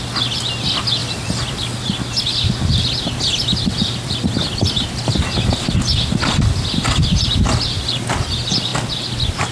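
Hoofbeats of a grey horse cantering on a soft dirt arena: dull thuds in a rolling rhythm, loudest in the middle stretch.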